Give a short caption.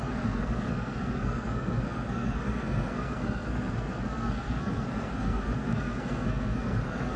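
Heavy rain falling on a car's roof and windshield, heard from inside the cabin as a steady, dense wash of noise, heaviest at the low end.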